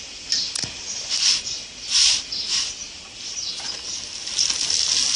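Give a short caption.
Onion-filled flatbread frying in fat on a hot pan.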